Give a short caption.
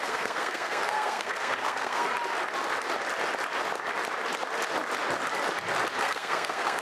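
Audience applauding steadily after a chorus performance.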